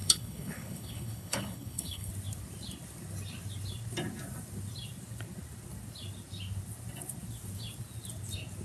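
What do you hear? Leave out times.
A few sharp clicks and clinks of cooking utensils at the grill.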